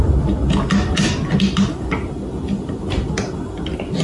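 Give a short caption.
Small plastic parts of a toy spider-robot kit clicking and tapping together as the legs are fitted onto the robot's body: scattered light clicks at an uneven pace.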